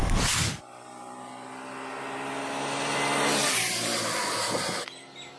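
A brief rush of wind on the microphone, then a road vehicle's engine growing louder as it approaches and passes about four seconds in, its pitch dropping slightly as it goes by. After a cut near the end, a steadier, quieter engine hum with faint bird chirps.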